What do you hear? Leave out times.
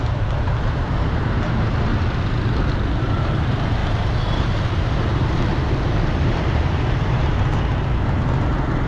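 Steady road traffic noise: a constant rumble of passing vehicles with no single standout event.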